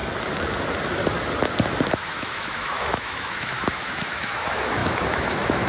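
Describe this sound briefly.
Water splashing and dripping.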